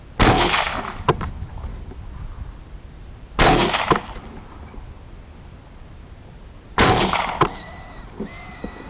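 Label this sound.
rifle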